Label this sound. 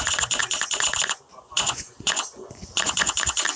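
phone keyboard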